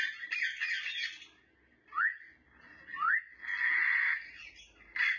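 African grey parrot calls: a harsh, noisy screech, then two quick rising whistles, a longer rasping squawk, and one short sharp call near the end.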